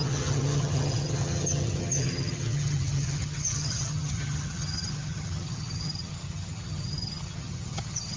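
Insects chirping, short high chirps repeating about once a second, with a few brief rising chirps among them. A faint low hum underneath fades out about a third of the way in.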